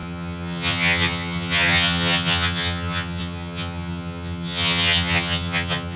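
Clear plastic bag of wax melts crinkling as it is handled, in three short spells, over a steady low hum.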